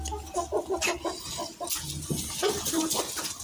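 Criollo chickens clucking softly as they gather to peck at a thrown handful of feed pellets, with a few sharp clicks.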